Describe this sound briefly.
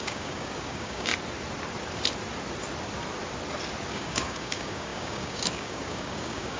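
An eastern Hermann's tortoise biting into leafy greens.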